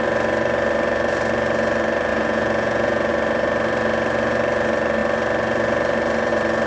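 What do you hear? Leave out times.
Film projector running.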